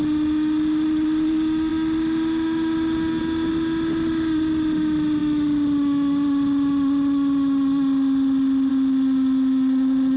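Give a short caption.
Yamaha YZF-R6's inline-four engine running hard at high revs in third gear, its note nearly level.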